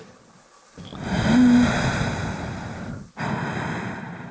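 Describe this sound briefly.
A woman's slow, sleepy breathing close to the microphone as she drifts off to sleep.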